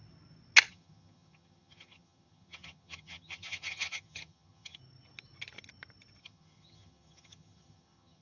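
Homemade rubber-band crossbow firing: one sharp snap about half a second in as the metal trigger catch lets go of the drawn band and dowel. Then a run of small metallic clicks as the empty catch and trigger bolts are worked by hand.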